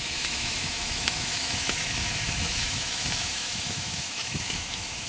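Meat and vegetables sizzling in a pot hung over an open fire, stirred with a metal spoon: a steady sizzle with a few faint ticks.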